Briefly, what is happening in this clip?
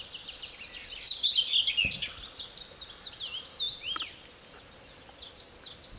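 Small birds chirping, many short calls overlapping throughout.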